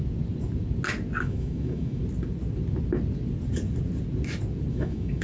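Low steady room hum with a few faint, scattered clicks and taps from hands handling the craft pieces.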